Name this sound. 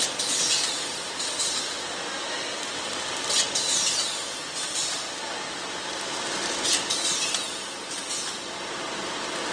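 packing machine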